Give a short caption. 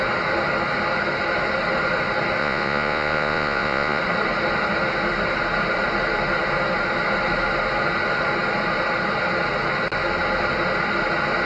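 Electric dryer running steadily: a constant whoosh of rushing air with a steady motor hum and whine running through it, unchanging in level.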